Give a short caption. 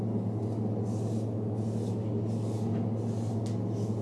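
A steady low hum runs throughout.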